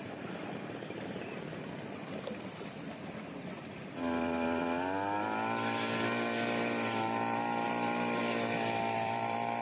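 A small petrol engine running nearby: about four seconds in it starts up loudly, its pitch rising for about a second and then holding steady. Before that, only a low, even hiss.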